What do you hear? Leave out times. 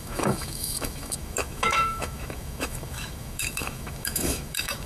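Close-miked chewing and mouth sounds of a person eating.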